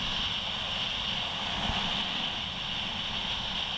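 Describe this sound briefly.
Loud, steady rush of wind over a helmet-mounted camera's microphone during a fast parachute canopy flight.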